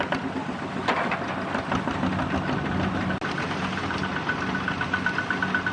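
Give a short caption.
Several two-wheel walking tractors with Kubota single-cylinder diesel engines running together while pulling trailers: a steady, rapid chugging with a hard diesel knock.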